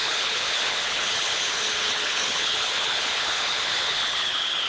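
Metabo sliding compound mitre saw running at full speed, its blade cutting a compound mitre through a ceiling moulding, with a steady high whine from the motor. Near the end the motor begins to wind down, its whine falling.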